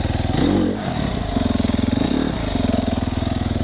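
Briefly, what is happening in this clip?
Enduro dirt bike engine revved up and down again and again in short bursts while it crawls over roots and logs on a rough forest trail, with the bike clattering over the bumps.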